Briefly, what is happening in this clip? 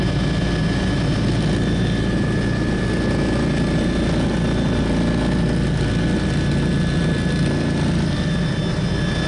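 Helicopter in flight heard from inside the cabin: a steady, loud drone of rotor and engine with a constant high whine running over it.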